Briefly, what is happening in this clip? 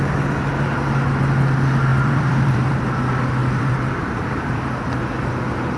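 Steady freeway traffic noise.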